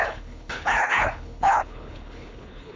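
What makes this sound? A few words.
dog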